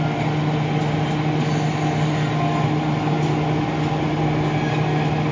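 Steady machine hum: an unchanging low tone over an even rushing whir.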